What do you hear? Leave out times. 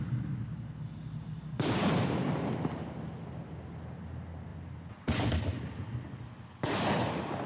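Black Cat Magnum artillery shell fireworks being fired in succession.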